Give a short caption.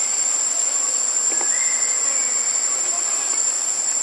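Steady, high-pitched drone of an insect chorus, one unbroken shrill tone, with a few faint clicks and taps.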